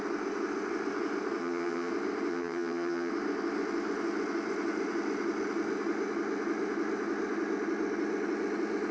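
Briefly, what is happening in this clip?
1/16-scale radio-controlled tank running with a steady mechanical drone that does not break for the whole stretch.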